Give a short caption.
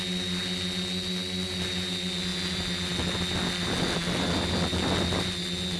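DJI Flame Wheel F450 quadcopter's four brushless motors and propellers buzzing steadily in flight, with a high whine over a lower drone, heard from a camera mounted on its frame.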